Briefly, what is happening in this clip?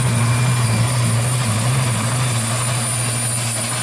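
A Volvo FH truck's diesel engine runs hard under load, pulling a weight-transfer sled.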